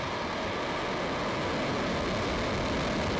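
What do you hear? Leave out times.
Long March 2C rocket's first-stage engines firing at liftoff.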